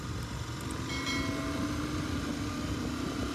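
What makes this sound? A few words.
motorcycle engine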